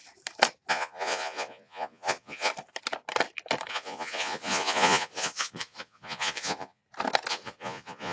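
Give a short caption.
Clear plastic toy packaging crinkling and crackling as it is handled and pried open.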